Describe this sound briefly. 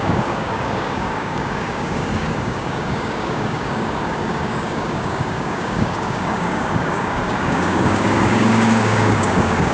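Steady road and tyre noise of a moving car with wind rushing past.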